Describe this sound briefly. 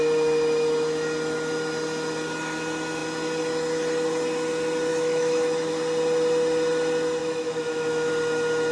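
Benchtop thickness planer running with a steady high motor and cutterhead whine, its loudness swaying slightly as wood strips feed through.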